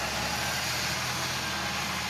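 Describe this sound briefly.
John Deere tractor engines running under load while working a field.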